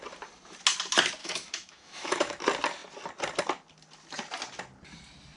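Car battery being set down and shuffled into its tray by hand: a run of irregular knocks, clunks and scrapes of the plastic battery case against the tray and surrounding trim, tapering off about four and a half seconds in.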